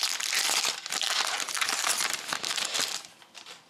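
Trading card pack wrapper being torn open and crinkled: a dense crackling full of small snaps that lasts about three and a half seconds and dies away near the end.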